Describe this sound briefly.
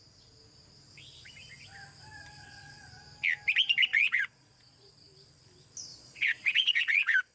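Red-whiskered bulbul singing.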